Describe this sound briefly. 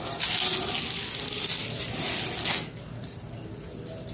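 A cord of twisted blue strips and dried banana-stem fibre being rolled and rubbed by hand against bare skin, making rasping, rustling strokes.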